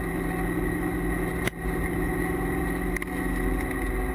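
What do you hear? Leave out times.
Inside the cabin of a C5 Corvette Z06 at track speed: its LS6 V8 revs climb and drop again and again as it pulls through the gears and lifts for corners. A steady high whine runs underneath, which the owner puts down to the noisy transmission and differential coolers.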